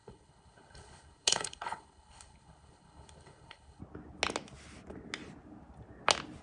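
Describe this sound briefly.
Plastic Ash-Greninja toy figure being handled and posed on a wooden table.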